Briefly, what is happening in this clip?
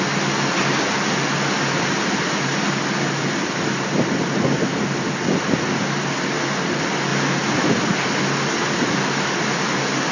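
Steady outdoor rushing noise of wind and river water, with a low, even hum underneath.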